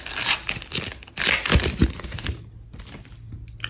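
Foil trading-card pack wrapper being torn open and crinkled, a run of crackling rips over about two and a half seconds, the loudest tear about one and a half seconds in.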